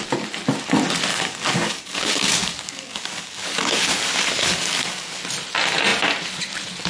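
Bubble wrap being pulled, crinkled and rustled by hands as a part is unwrapped inside a cardboard box, an irregular run of crackles and rustles.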